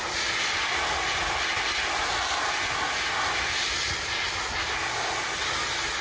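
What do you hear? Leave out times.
A K-9 II high-velocity dog dryer blasting air through its hose nozzle into a Samoyed puppy's thick coat: a loud, steady rushing hiss that shifts in tone as the nozzle moves.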